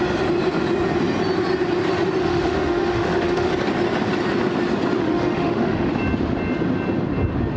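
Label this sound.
freight train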